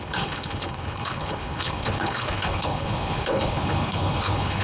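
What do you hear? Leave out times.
Sharp metallic clicks and ticks at irregular intervals from a hand wrench working a half-inch mounting bolt on a riding mower's hydrostatic transaxle.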